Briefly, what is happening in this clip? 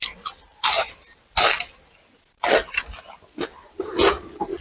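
Close-miked chewing of crispy fried fish.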